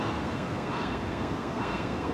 Pamphill, Dorset, UK - The spirit of King Arthur trapped in a Raven
I thought I was recording a Raven on Badbury Rings but a friend found a book recently that tells that King Arthurs Spirit was trapped in a raven there. If his spirit lives on, here it is captured in sound.